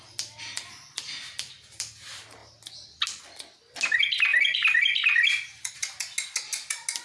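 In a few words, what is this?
bulbul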